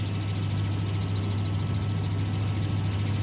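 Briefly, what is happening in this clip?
Helicopter in flight, heard from inside the cabin: a loud, steady drone with a strong low hum and a thin, constant high whine on top.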